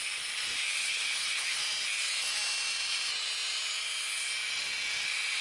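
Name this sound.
belt sander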